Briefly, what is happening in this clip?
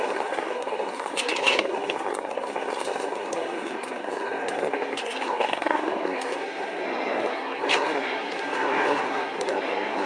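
Clam shells clicking as they are dropped into a pot.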